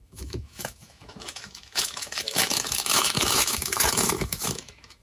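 Plastic cello wrapper of a pack of football trading cards crinkling and tearing as it is ripped open: a few faint crackles, then dense, louder crinkling from about one and a half seconds in that stops about a second before the end.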